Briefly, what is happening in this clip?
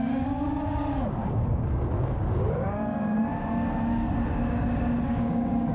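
FPV quadcopter's brushless motors and propellers whining, several pitches gliding up and down together with the throttle.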